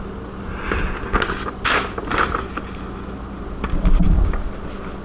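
A textbook's pages rustling as it is handled and held up, with a few sharp clicks and a duller bump about four seconds in.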